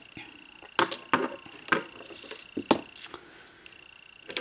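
A few light clicks and knocks of nail polish bottles being picked up and set down on a table, spread over a couple of seconds, over a faint steady high-pitched whine.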